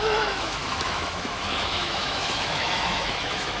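A steady rushing rumble, with a brief low voice sound, like a grunt or breath, just after the start.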